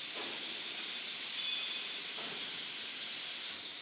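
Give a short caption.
Steady, loud hiss of gas flowing through the automatic welding rig.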